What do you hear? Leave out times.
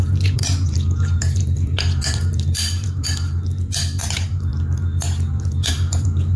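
A metal spoon clinking and scraping against a ceramic bowl while stirring pork pieces into marinade, over a steady low hum.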